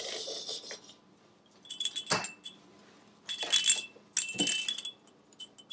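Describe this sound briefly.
Small bell inside a soft fabric cow rattle jingling in six or so short bursts as the toy is shaken, with a few sharp knocks among them.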